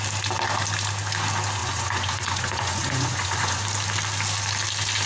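Breaded chicken pieces deep-frying in hot oil in a small saucepan: a steady sizzle full of small crackles and pops, growing slightly louder.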